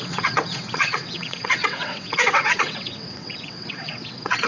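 Call ducks giving short, sharp quacks, mostly in pairs, several in the first three seconds, then a pause, and another pair near the end.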